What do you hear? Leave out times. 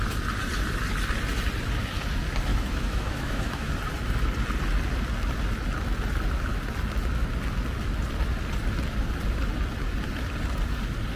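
Steady light rain falling, with faint scattered drop ticks over a constant low rumble.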